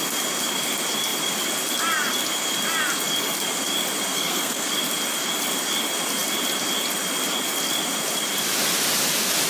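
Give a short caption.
Water trickling and dripping down a mossy rock face, under a steady high-pitched tone.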